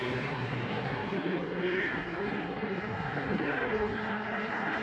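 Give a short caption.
Mini stock race cars' four-cylinder engines running at racing speed, several at once, their pitches rising and falling as they go around the track.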